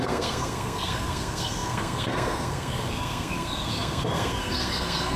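Small birds giving short, high chirps over steady outdoor background noise. A louder short, sharp sound comes three times, about two seconds apart.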